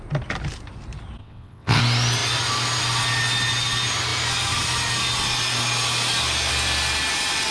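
Corded circular saw starting up about a second in, its motor whine quickly rising to full speed, then cutting steadily through a fiberglass boat deck. A few light handling clicks come before it.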